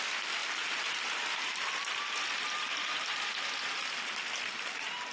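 Arena crowd applauding a figure skater as she takes the ice after being announced, the clapping dying away near the end.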